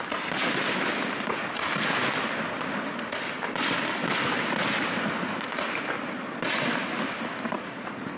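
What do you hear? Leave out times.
Aerial firework shells bursting one after another at irregular intervals.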